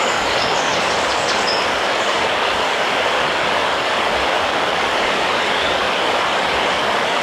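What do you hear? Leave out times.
River water rushing in a steady, unbroken roar.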